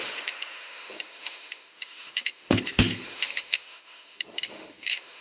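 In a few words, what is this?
machine gun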